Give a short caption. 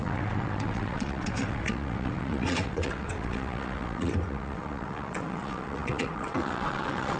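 Small steel leghold trap being reassembled by hand: repeated sharp metallic clicks and clinks of its springs, jaws and chain being worked, partly in a bench vise.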